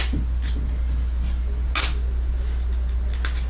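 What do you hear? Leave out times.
Trading cards being handled and sorted by hand: scattered light clicks and snaps as cards are peeled off one another and set down.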